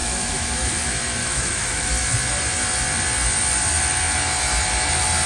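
A steady low hum and rumble with a faint hiss, holding a few thin steady tones, with no distinct events.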